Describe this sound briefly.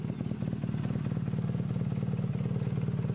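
BMW R nineT's air/oil-cooled boxer twin through a single Akrapovič sports silencer with the baffle in.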